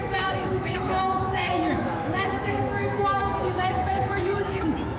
Downing St, London, UK - March Against Racism meets Anti-War Demonstration